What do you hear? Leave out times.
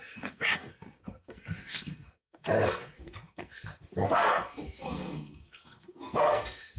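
Dogs barking and growling in rough play.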